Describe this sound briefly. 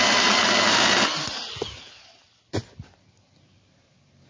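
Ryobi 18-volt One+ HP brushless pruning chainsaw with a 6-inch bar.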